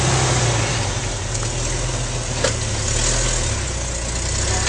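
Jeep Wrangler engine running low and steady as the Jeep crawls slowly over rocks, with a few faint clicks.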